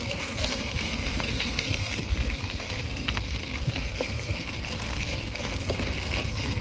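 Bicycle riding along a woodland trail: the steady noise of tyres rolling over the path, with a low wind rumble on the microphone.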